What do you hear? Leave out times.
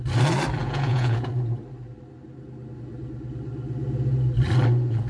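2000 Ford Mustang GT's 4.6-litre two-valve V8 starting through a BBK off-road X-pipe and stock mufflers, catching after a brief crank and settling into a steady idle.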